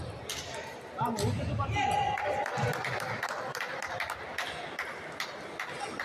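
Table tennis balls clicking irregularly against bats and tables from rallies going on at several tables around a sports hall, with people's voices in between.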